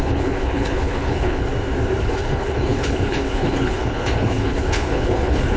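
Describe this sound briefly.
Seibu 2000 series electric train running, heard from inside the car above the line breaker.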